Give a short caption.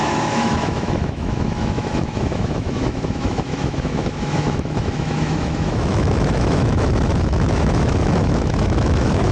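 Ski-Doo snowmobile engine accelerating.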